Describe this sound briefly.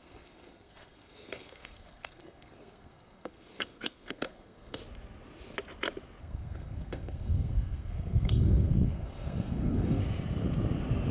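A few sharp clicks and knocks as a camera on a bicycle is handled.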